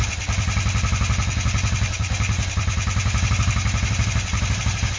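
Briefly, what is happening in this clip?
A Motorstar X110's 110cc single-cylinder four-stroke engine runs just after starting, freshly tuned up with its valve clearances reset.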